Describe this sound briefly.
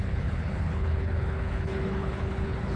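A motor vehicle's engine running steadily nearby.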